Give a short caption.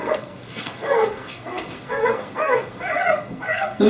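Young Drentsche Patrijshond puppies whimpering and squealing in a string of short, high, wavering calls.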